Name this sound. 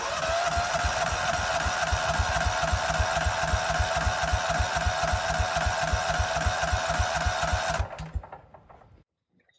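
engine starter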